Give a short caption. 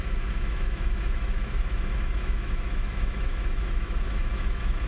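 Car engine idling steadily, heard from inside the parked car's cabin.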